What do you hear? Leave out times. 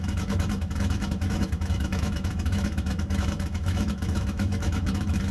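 Cammed LS1 5.7-litre V8 in a fourth-generation Chevrolet Camaro idling steadily, its deep exhaust heard at the tailpipe, with no revving.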